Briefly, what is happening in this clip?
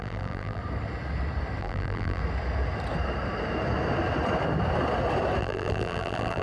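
A hi-rail pickup truck driving along the railroad track and passing close, its running noise growing louder as it comes by, with a thin steady high whine while it passes.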